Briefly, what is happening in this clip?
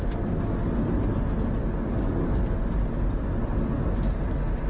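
Car driving along: a steady low rumble of engine and tyre noise, with faint ticks and small rattles now and then.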